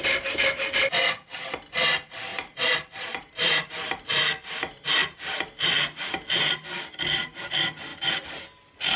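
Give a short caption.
Japanese-style hand saw with some bent teeth cutting through a wooden board held in a vise.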